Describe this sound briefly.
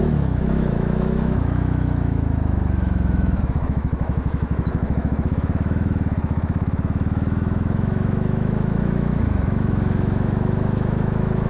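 Voge 300 Rally motorcycle's single-cylinder engine pulling away.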